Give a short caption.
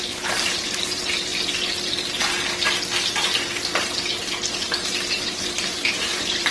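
Panko-breaded cod fillets shallow-frying in hot oil in a cast-iron skillet: a steady, dense crackling sizzle with scattered small pops.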